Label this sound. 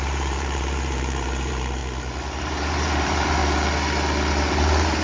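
tractor engine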